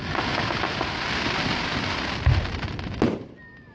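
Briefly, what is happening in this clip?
Aerial fireworks going off: about seven sharp bangs at irregular intervals.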